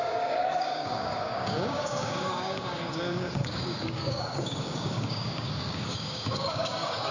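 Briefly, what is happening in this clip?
A basketball game on a hardwood indoor court: the ball bouncing as it is dribbled, with scattered impacts and players' voices ringing through the hall.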